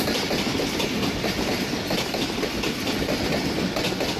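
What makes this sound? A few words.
train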